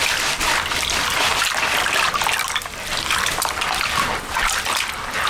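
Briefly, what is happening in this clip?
Hands rubbing and working cooked corn kernels in water to wash them: a continuous gritty rubbing with some water splashing.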